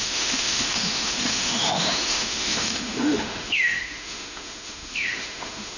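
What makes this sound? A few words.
bird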